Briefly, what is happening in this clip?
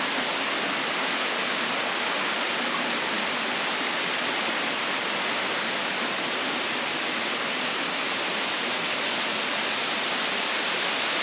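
Waterfall: water rushing steadily and loudly.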